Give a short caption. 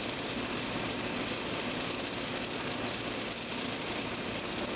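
Bullard vertical turret lathe running: a steady, unchanging machine noise with a strong hiss.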